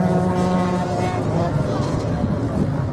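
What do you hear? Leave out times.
Several dirt bike engines revving hard as the bikes race past on sand, their pitches rising and falling over one another.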